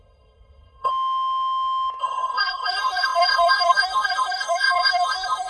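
NOAA Weather Radio 1050 Hz warning alarm tone, a steady single tone, starts abruptly about a second in, played through Midland weather alert radios. About a second and a half later the radios' own alert beeping joins over it, a fast, evenly pulsing beep at several pitches.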